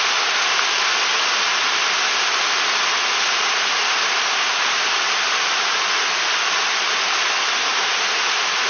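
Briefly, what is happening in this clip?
Shallow, rocky river rushing steadily over stones in small riffles: an even, unbroken hiss of fast water.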